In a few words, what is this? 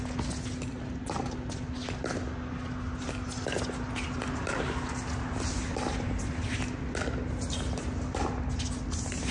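pickleball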